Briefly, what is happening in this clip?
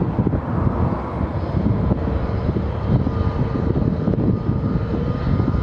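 Airbus A321-211 jet airliner's CFM56 turbofan engines during the landing rollout just after touchdown: a steady, gusty rumble with a faint whine in it.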